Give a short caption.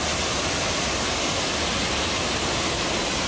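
Steady rush of the Kravice waterfalls, many cascades pouring into a pool, heard as an even, unbroken noise of falling water.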